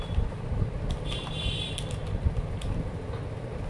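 Handling of wrapped chocolate bars in a plastic tray: faint taps and wrapper rustles over a steady low rumble, with a brief high squeak between one and two seconds in.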